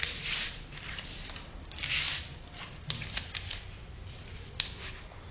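Beagle puppies' paws and claws pattering and clicking on a hard stone floor, with a few short scratchy rushes of noise and one sharp click about four and a half seconds in.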